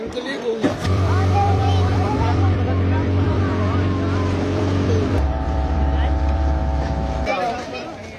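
An engine runs at a steady speed under voices. About five seconds in its pitch steps down to a lower steady speed, and the sound ends abruptly near the end.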